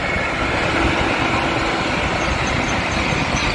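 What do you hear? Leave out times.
Electric locomotive hauling a long freight train of covered wagons past: a steady rumble and clatter of wheels on the rails, with a faint high wheel squeal.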